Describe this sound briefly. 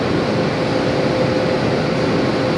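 Steady hiss and hum of shop ventilation machinery.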